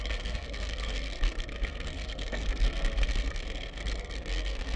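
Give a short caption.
Wind rumbling on the microphone of a camera riding on a BTWIN Triban 100 gravel bike, over a steady hiss of tyres rolling on a dirt road, with a few jolts from bumps.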